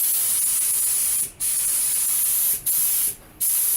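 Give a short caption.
Gravity-feed paint spray gun hissing in a string of passes, each cut off short as the trigger is let go, laying a light first coat of base-coat paint on a plastic bumper.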